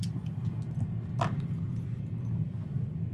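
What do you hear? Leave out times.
A few scattered light clicks.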